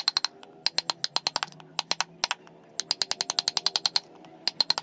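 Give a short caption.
Wooden mallet tapping the handle of a wood-carving chisel as it cuts into a small carved wooden figure: runs of sharp, quick taps with short pauses between them.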